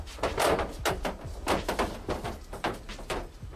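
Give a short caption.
Irregular knocks and clunks as a car's alloy wheel and tyre are pulled off the hub and handled.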